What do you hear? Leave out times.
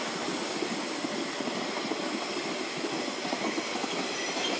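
Metre-gauge Mallet steam tank locomotive 99 5906-5 and its coaches rolling into the station.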